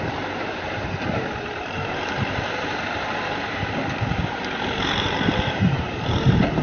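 Kubota M6040SU tractor's four-cylinder diesel engine running steadily under load as the tractor crawls up out of a rutted dip on a dirt track, a little louder in the second half.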